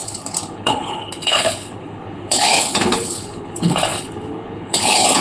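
A metal spatula scrapes and clinks against a kadai, pushing out dry-roasted whole spices. The spices then rattle as they are tipped onto a steel plate. There are a few sharp clinks and short scraping bursts.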